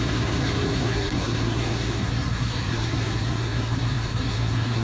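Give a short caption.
Federal Signal TwinSonic Model 12 lightbar's type 1 rotator motor running, turning the lamps with a steady, continuous hum.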